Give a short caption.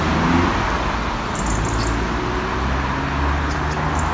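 Class 172 diesel multiple unit's engine running at the station platform, a steady low rumble with a hiss over it.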